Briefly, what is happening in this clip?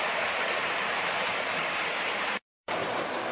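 OO gauge model trains running on the layout: a steady rushing hiss of wheels rolling over the track.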